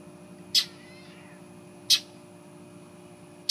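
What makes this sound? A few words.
mockingbird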